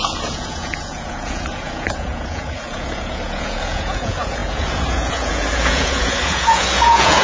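Mahindra Thar's engine working under load as the 4x4 climbs a steep sandy slope, growing steadily louder, with a harder, noisier sound in the last second or so.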